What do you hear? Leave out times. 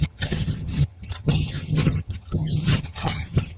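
Kinetic sand being rolled, pressed and cut with tools, crunching and crumbling in many quick crackles.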